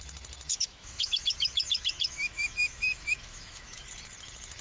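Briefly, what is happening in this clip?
Male copper-throated sunbird (kolibri konin) singing hard.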